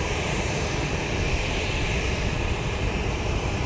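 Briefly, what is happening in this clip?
Aircraft engine running steadily, a continuous low hum over a wash of noise.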